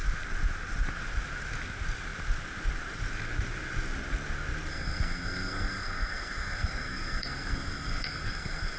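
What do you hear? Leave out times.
Low rumble of a mountain bike rolling over paving stones.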